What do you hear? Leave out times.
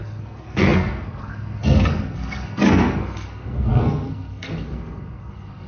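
A series of heavy knocks and thuds, about seven at uneven intervals, each with a short ringing tail.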